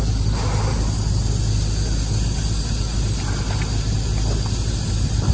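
Steady outdoor background: a constant low rumble with a thin, unbroken high insect drone over it, and faint voices now and then.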